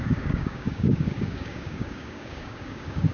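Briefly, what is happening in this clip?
Wind buffeting the microphone in uneven gusts, with scattered small clicks and rustles.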